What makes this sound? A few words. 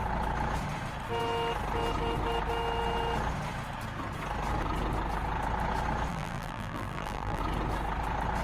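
truck engine sound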